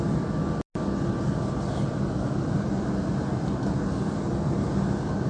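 Steady low hum and hiss of room background noise, with a brief cut-out in the audio about a second in.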